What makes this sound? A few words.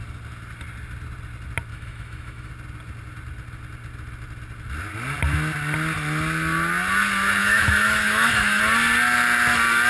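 snowmobile engine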